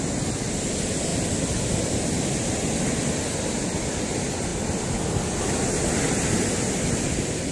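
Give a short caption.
Ocean surf breaking and washing up a sandy beach, a steady rushing noise, with wind buffeting the microphone.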